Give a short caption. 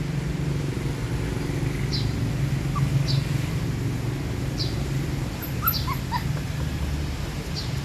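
Puppies whimpering in short, high squeaks that come in little runs of three or four, over a steady low rumble, with faint short clicks throughout.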